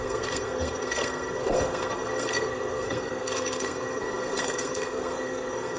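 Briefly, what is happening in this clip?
Water at a rolling boil with pasta in a stainless steel pot, over a steady hum.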